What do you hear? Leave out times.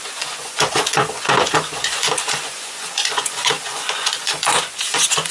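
Irregular clicks, knocks and rattles of the plastic housing and parts of a Vorwerk VR100 robot vacuum being handled and pulled apart during disassembly.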